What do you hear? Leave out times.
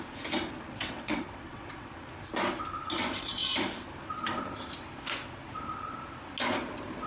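Steel kitchen utensils and dishes clinking and clattering as they are handled: a long run of separate knocks and clanks.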